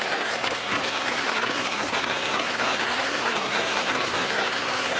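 Heavy monsoon hail pelting down: a loud, steady hiss made of countless small impacts.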